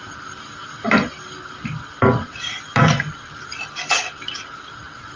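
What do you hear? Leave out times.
A wooden spoon stirring herbs and water in a stainless steel pot, knocking against the pot several times.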